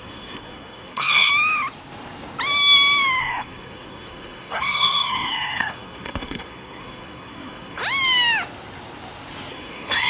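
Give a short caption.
Highland Lynx kitten meowing over and over.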